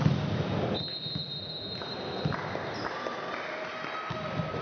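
Volleyball rally in a reverberant sports hall: sharp hits of the ball and players' thuds over a steady din of spectators, with a steady high whistle-like tone lasting about a second, starting about a second in.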